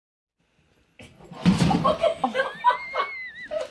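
People laughing, starting after a sudden loud thump about one and a half seconds in. The first second is silent. A thin high-pitched squeal runs through the laughter.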